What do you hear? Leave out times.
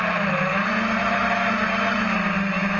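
Multirotor drone's electric motors and propellers whining steadily.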